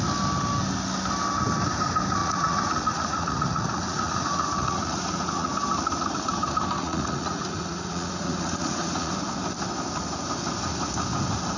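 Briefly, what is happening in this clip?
Diesel engine of a heavy earthmoving machine trimming coal cargo.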